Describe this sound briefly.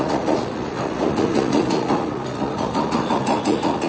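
Busy eatery background: a steady, dense rumble of noise with many sharp clicks and knocks repeating throughout, like metal clatter.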